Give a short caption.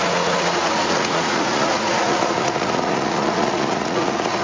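Four-wheeler (ATV) engine running hard on an off-road trail, its pitch rising and falling repeatedly with the throttle, with a few sharp knocks along the way.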